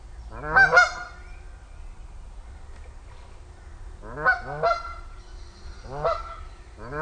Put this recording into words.
Two geese object strongly to my presence at this small lake. At the end they takeoff noisily calling back their anger. Recorded with a MixPre 3 with 2 x Beyer Lavaliers + Rode NTG3.